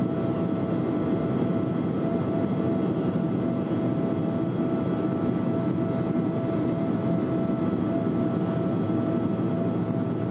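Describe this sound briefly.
Steady cabin noise of a Boeing 767-400ER climbing after takeoff: engine and airflow noise.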